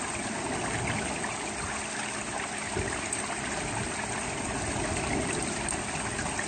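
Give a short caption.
Steady rain falling on a shingled roof edge and gutter, with water running and trickling.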